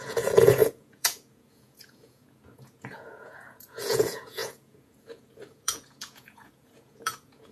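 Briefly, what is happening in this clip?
A person eating close to the microphone: chewing and crunchy bites.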